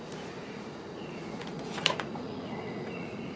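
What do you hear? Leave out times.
A few sharp knocks and clicks.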